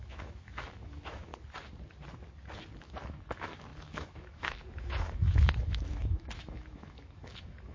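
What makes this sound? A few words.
footsteps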